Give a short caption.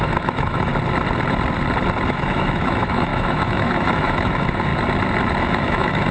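Polaris RZR side-by-side engine running at a steady pace while driving, heard close up from the vehicle's bumper, mixed with tyre noise on dirt and gravel.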